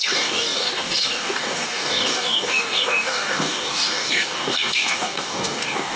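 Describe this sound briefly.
Wild birds chirping and calling.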